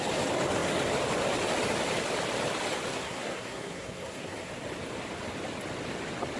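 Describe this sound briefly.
Sea waves breaking and washing in over a rocky, boulder-strewn shore, rising and falling in swells.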